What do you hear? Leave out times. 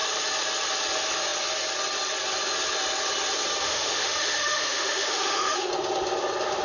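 WEN BA3959 9-inch benchtop band saw running with its blade cutting crosswise through a firewood log: a steady loud sawing over the belt-driven motor's hum.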